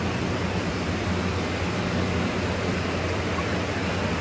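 Steady loud rushing noise with a low hum underneath, from running machinery.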